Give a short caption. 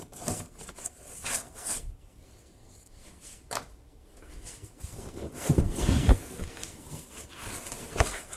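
A large cardboard shipping box being opened and handled: tape slit and torn, cardboard scraping and sliding on the bench, with scattered clicks and knocks.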